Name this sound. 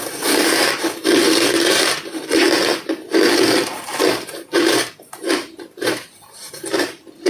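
ice crunching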